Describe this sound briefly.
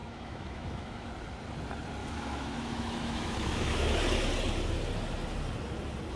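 A vehicle driving past close by on a street.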